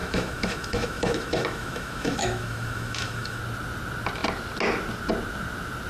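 Torx screwdriver unscrewing the metal skid-plate screws from the plastic hull of an RC boat: scattered light clicks and taps of the bit, screws and tool, the sharpest a little over four seconds in.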